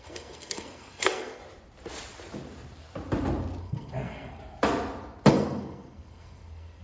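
Several separate sharp knocks and thumps with a short room echo, the loudest about a second in and two close together around five seconds in: handling noise as a rubber door-guard strip is fitted to a car door.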